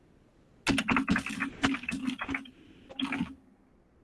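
Typing on a computer keyboard: a quick run of keystrokes lasting under two seconds, a short pause, then a brief second run.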